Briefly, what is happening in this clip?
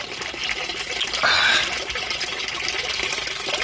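Water trickling and splashing steadily into a small garden pond.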